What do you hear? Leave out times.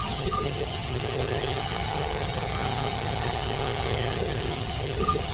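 The axis drive motors (NEMA 34 closed-loop motors) of a CNC mill running a motion programme: a steady whine made of several tones.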